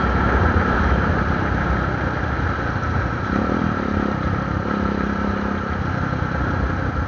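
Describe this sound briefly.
Motorcycle engine running under way, heard with wind and road noise on the bike-mounted camera. The engine note holds steady.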